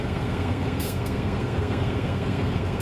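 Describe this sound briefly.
GEA-class GE diesel-electric locomotive standing and idling, a steady low engine drone that does not change.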